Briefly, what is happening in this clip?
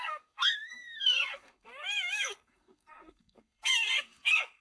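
Six-day-old newborn puppies squeaking and whining while they jostle to nurse.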